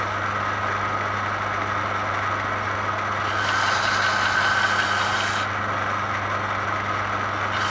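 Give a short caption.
Roher belt and disc sander running steadily with a low motor hum.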